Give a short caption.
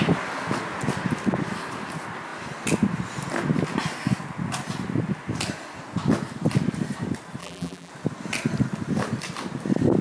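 A person doing repeated burpees on foam floor mats: irregular taps and dull thuds as hands and feet land and push off.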